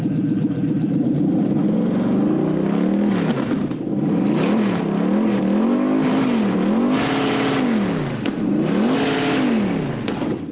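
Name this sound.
car engine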